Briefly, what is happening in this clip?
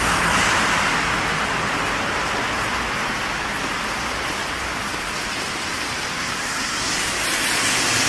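Rain falling on a city street, with cars passing on the wet road.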